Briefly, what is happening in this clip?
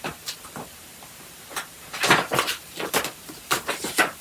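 Paper rustling and light taps in short, scattered bursts as a folded sewing pattern is handled and slotted into a small pattern stand.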